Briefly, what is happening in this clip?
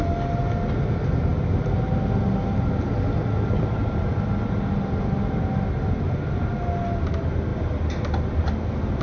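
Inside a MAN NL 283 A23 articulated city bus under way: the diesel engine and drivetrain run with a steady low rumble, and a faint whine rises and falls with the bus's speed. A few short clicks or rattles come through now and then.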